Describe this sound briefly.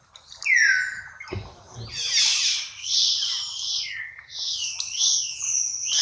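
Infant long-tailed macaque crying: a run of high-pitched squeals.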